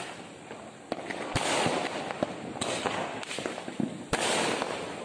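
Fireworks and firecrackers going off: a string of sharp bangs over continuous crackling and hiss.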